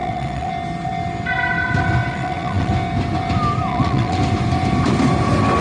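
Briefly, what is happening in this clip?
Japanese level-crossing warning bell ringing steadily.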